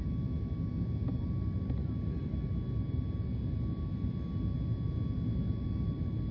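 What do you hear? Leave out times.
Passenger aircraft cabin noise during the climb after takeoff: the engines and rushing air make a loud, steady low rumble, with a thin steady whine above it.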